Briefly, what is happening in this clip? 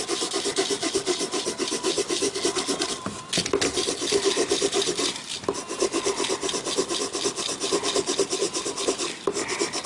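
Blue colored pencil scratching back and forth on paper in rapid, even shading strokes, with a few brief pauses.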